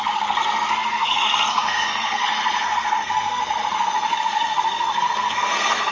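Small air-cooled motorcycle engine idling, heard through a phone's small speaker, as the throttle on its Tokaido carburettor is worked by hand. The note lifts only briefly near the end and the revs are slow to rise, a hesitation at small throttle that the mechanic suspects comes from a missing needle washer in the slide or a nozzle fitted upside down.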